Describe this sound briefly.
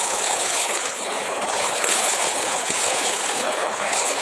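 Glass marbles rolling and clattering down a wooden marble run with pegboard slides and dropping into a plastic basin of water.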